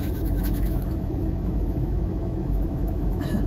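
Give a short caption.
Paintbrush scraping and dabbing thick acrylic paint on a small canvas board, a soft irregular scratching with a few stronger strokes, over a steady low hum.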